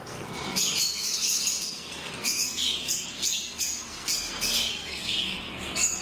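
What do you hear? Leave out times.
A roomful of caged birds chirping and calling, many short high chirps overlapping without pause. The Gouldian finches in view are among them.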